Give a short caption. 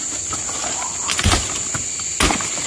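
Insects chirring in a steady, high, even tone, with a few scattered knocks and rustles.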